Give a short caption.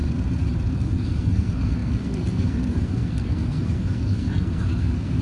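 Steady low cabin rumble inside an Airbus A380-800 on its descent: engine and airflow noise carried through the fuselage, even and unbroken.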